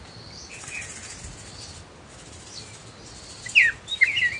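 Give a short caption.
A plastic scrub brush scrubbing oranges over a metal sink in quick, even strokes, with short high chirps among them.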